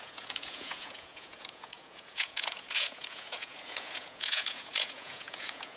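Layers of blue and yellow tape being peeled and unwound from a motorcycle wiring harness: short, irregular crinkling and tearing rustles.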